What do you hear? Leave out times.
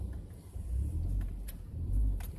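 Four-wheel-drive vehicle's engine working up a rocky trail.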